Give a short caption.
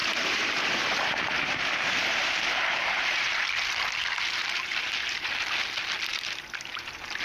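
Ice cubes poured from a plastic bag into a plastic bucket of water, a rushing clatter and splash.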